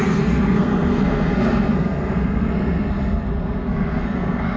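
Departing twin-engine jet airliner's engines at takeoff thrust: a loud, deep rumble whose high end and loudness slowly fade as the aircraft moves away.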